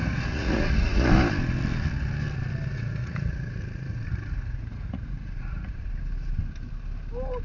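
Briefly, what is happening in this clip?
Small single-cylinder enduro dirt bike ridden over a rough forest trail: the engine runs under changing throttle, its revs rising and falling. Sharp clatters and knocks come from the bike going over bumps.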